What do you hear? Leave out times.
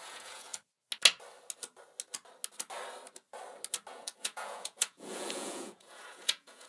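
Small neodymium magnet balls clicking and snapping together, with many sharp clicks in quick runs and softer rubbing and scraping as rows of balls are pushed along the tabletop into place.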